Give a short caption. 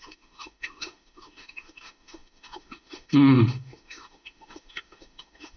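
Spoons clinking and scraping in bowls, with faint chewing and eating sounds as two people eat spoonfuls from their bowls.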